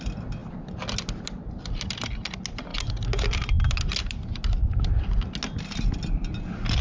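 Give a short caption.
Carabiners and quickdraws on a climber's harness clinking and jangling as he climbs, in irregular sharp metallic clicks.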